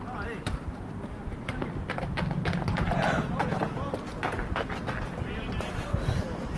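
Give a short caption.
Distant voices of players and spectators calling out across an open rugby pitch, with many scattered sharp clicks and knocks throughout.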